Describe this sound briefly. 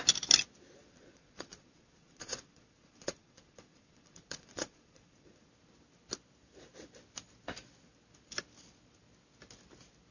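Irregular small metallic clicks and taps of tweezers and tiny brass parts of a verge fusee pocket-watch movement being handled on a workbench.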